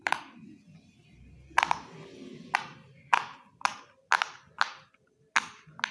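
A silicone rainbow square pop-it fidget toy having its bubbles pressed in with the fingers, one at a time, each giving a sharp pop. About nine pops, coming about two a second in the second half.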